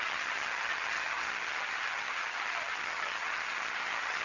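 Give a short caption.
Large audience applauding steadily.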